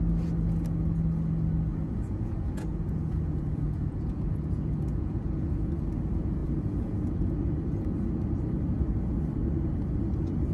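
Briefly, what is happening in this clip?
Cabin noise of a Boeing 737-800 taxiing: a steady low rumble from its CFM56 engines at taxi power.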